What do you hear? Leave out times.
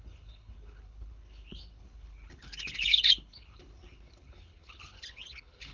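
A colony of budgerigars chirping in short scattered bursts, with occasional wing flaps.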